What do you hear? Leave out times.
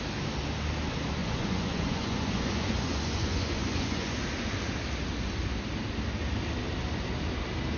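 Street traffic on a wet road: diesel bus engines running with cars passing, over a steady hiss.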